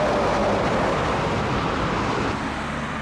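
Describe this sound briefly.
Scania truck on the road.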